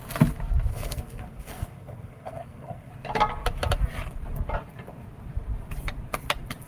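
Dishes being washed by hand in a basin: irregular clinks and knocks of pots and plates against each other, with patches of water sloshing.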